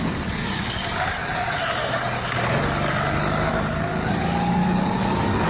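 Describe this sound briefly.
Sodi RX8 rental go-kart's four-stroke engine, heard from onboard.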